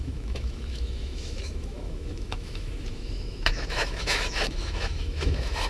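Low rumble of wind and handling noise on a handheld camera's microphone, with a few faint clicks. From a little before four seconds in comes a close run of scraping and rustling.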